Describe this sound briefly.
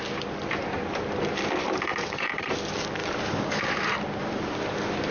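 Plastic trays of an electric food dehydrator being lifted and stacked onto its base by hand: scattered plastic clicks and knocks.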